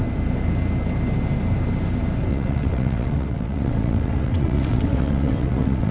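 Steady low rumble of a bus engine and running gear, heard from inside the moving bus's cabin, with a faint thin high whine through the first half.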